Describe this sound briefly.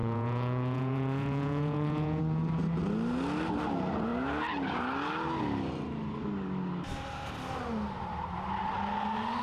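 Engines of drifting vehicles revving hard, their pitch repeatedly climbing and dropping.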